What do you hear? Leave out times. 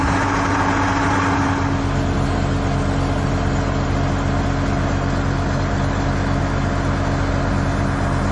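Mobile crane's engine running steadily under a lift.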